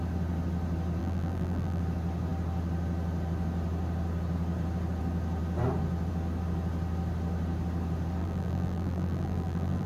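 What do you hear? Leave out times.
Okuma Captain L470 CNC turning center running a cycle with its chuck spinning.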